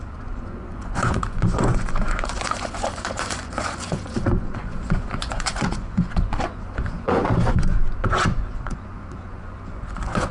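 Cardboard trading-card box and packs being torn open and handled by hand: irregular tearing and crinkling with sharp snaps of card stock, easing off briefly near the end.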